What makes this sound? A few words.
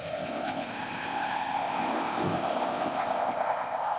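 SUV engine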